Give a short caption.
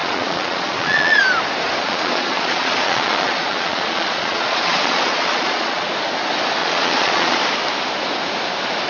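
Sea surf breaking in shallow water.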